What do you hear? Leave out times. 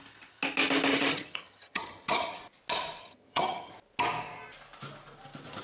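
Mortise chisel driven into a wooden board by rapid mallet blows, chopping out a mortise. The blows come in quick bursts of several strikes with short pauses between, each strike with a hollow woody ring.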